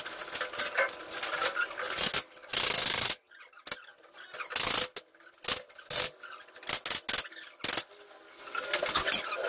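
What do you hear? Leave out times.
Scattered metallic clicks, knocks and rubbing from hand work with tools on steel beams.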